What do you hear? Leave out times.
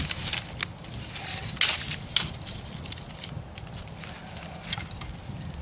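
Dry sticks handled and snapped, with rustling in dead leaves and a small campfire crackling.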